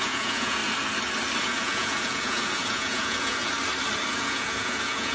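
Countertop blender running steadily at speed, blending a fruit milkshake; the motor cuts off near the end.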